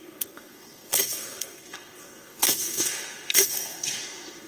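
Walther P22 .22 pistol fitted with an AAC Aviator suppressor firing four single shots at an uneven pace, each a short sharp crack with a brief fading tail.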